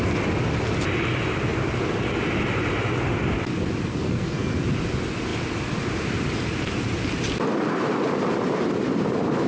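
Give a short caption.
Outdoor ambience: steady wind noise and distant traffic, its tone changing abruptly several times.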